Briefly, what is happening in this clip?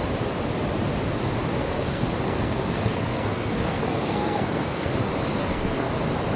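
Steady rush of a fast mountain river, unbroken throughout, with a constant high-pitched hiss sitting over it.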